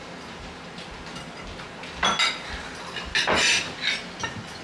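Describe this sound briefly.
Fork and spoon clinking and scraping against ceramic plates in several short bursts.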